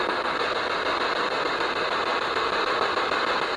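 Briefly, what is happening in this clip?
Steady hissing noise with no rhythm or breaks.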